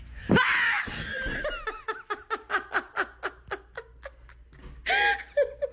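A person bursting into loud, high-pitched laughter. It runs on as rapid ha-ha pulses, about five a second, that gradually fade, then breaks out in a second loud shriek of laughter near the end with a few more short laughs.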